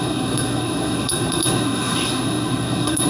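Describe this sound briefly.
Computer mouse clicking: about ten short, sharp clicks, some in quick pairs, over near-silent room tone.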